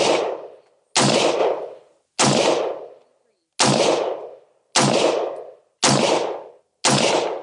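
Eight shots from an AR-15 rifle with a 16-inch barrel firing 5.56 ammunition, about one a second, each dying away over most of a second.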